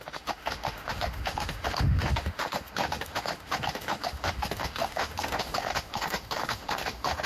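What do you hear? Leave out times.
Hooves of a four-horse carriage team clip-clopping in a dense, quick clatter on wet asphalt.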